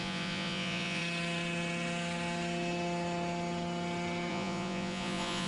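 Brush cutter engine running at a steady high speed, a continuous even drone that grows louder near the end as the cutter works through weeds.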